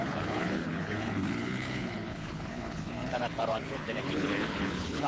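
Racing motorcycle engines running at speed on the track, a steady engine drone.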